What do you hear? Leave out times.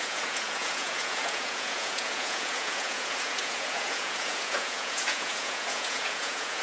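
Heavy rain falling steadily, a constant hiss of drops splashing on a surface.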